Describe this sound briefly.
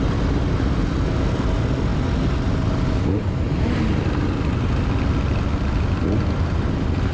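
Aprilia RS 125 motorcycle being ridden in traffic, its small single-cylinder engine running under a steady rush of wind and road noise on the camera's microphone.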